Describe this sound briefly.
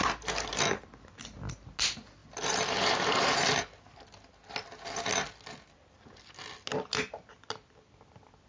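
Loose plastic Lego pieces clicking and clattering on a wooden table as they are handled.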